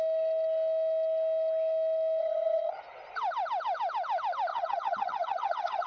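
Fire dispatch radio alert tones: the second tone of a two-tone page held steady for about three seconds, then, after a short gap, a rapid falling-sweep alert tone repeating about seven times a second. The tones alert the engine company ahead of the dispatcher's voice call.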